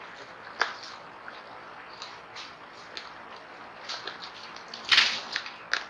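Peccaries foraging in dry leaf litter: scattered crackles and crunches of dry leaves as they root and feed, with a louder burst of crunching about five seconds in.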